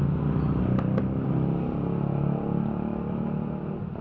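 Small motorcycle engine running steadily with a low rumble. Two sharp clicks come close together about a second in.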